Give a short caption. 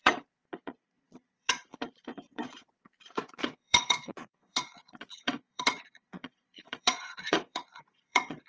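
Metal spoon clinking and scraping against a glass mixing bowl while stirring a thick, fluffy slime mixture, in irregular clinks with short pauses.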